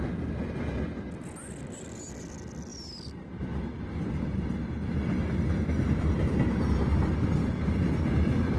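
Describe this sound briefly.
Long freight train of open gondola wagons rolling past, its steel wheels clattering over the rails.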